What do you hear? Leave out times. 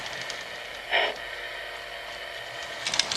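O gauge model steam locomotive running along the track.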